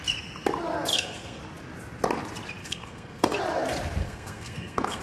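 Tennis rackets striking the ball in a baseline rally on a hard court: about four sharp pops roughly a second and a half apart over a hushed crowd.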